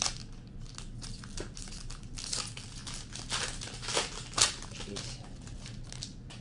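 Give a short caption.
Foil hockey card pack wrappers crinkling and tearing as packs are ripped open, with cards shuffled and handled between hands; irregular bursts of crackling throughout.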